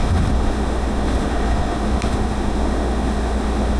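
A steady low hum, with two light clicks about two seconds apart as a small metal pistol, a Beretta 21A, is turned in the hands.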